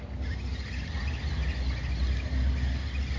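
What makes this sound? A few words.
hum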